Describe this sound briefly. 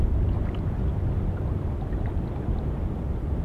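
Steady low rush of water flowing below a dam spillway, with wind buffeting the microphone.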